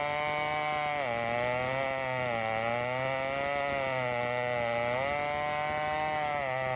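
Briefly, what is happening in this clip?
Stihl chainsaw at high revs ripping a sengon log lengthwise. The engine pitch dips and recovers again and again as the chain loads and clears in the cut.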